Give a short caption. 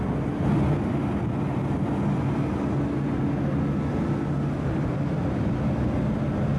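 Double-deck electric passenger train at a station platform, running with a loud, steady mechanical hum and low drone.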